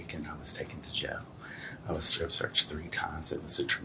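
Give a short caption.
Hushed, whispered conversation among several people, with many sharp hissing s-sounds and no clearly voiced words.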